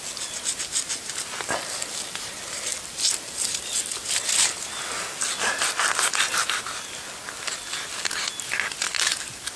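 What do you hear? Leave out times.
Fillet knife slicing and scraping through a fish's skin and flesh as it is filleted.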